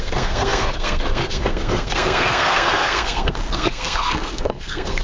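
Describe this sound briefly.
Soft, powdery ice being bitten and chewed close to the microphone: a dense run of crisp crunches and crackles.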